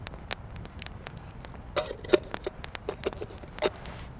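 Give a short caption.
Wood campfire crackling, with sharp pops at irregular intervals.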